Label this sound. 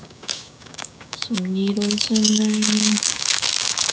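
plastic packaging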